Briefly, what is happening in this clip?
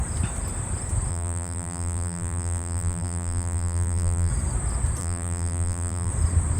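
Steady high-pitched drone of an insect chorus, with a low rumble underneath.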